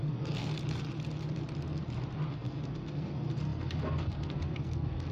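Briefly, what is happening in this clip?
Clear plastic bag crinkling and rustling as it is handled, with scattered sharp crackles over a steady low hum.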